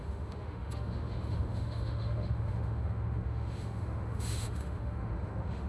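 Wind buffeting the microphone with a steady low rumble. A quick run of about eight high ticks comes a little over half a second in, and a short hiss about four and a half seconds in.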